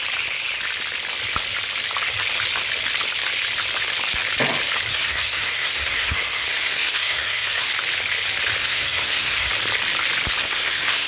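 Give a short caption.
Fish frying in hot oil in a large wok.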